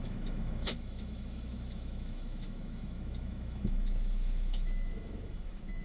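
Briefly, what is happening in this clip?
Heavy truck's engine running as the truck reverses slowly into position.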